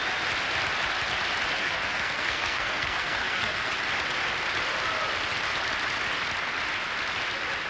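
Theatre audience applauding steadily, easing off a little near the end.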